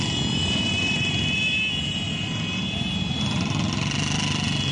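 Many motorcycle engines running together at low speed in a slow-moving crowd of riders, a dense steady rumble, with a steady high tone over the first three seconds or so.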